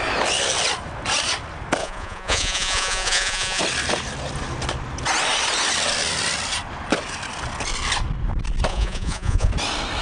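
ARRMA Typhon 6S BLX brushless electric RC buggy driving hard on a dirt track: loud whine from the motor and drivetrain mixed with tyre noise on dirt and gravel. The sound cuts out briefly several times as the throttle comes off, then returns.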